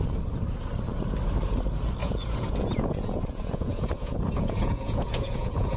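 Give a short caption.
Heavy diesel engines of an Ashok Leyland BS3 tipper truck and a JCB 3DX backhoe loader running close together, a steady low engine rumble as the truck moves slowly over soft dirt.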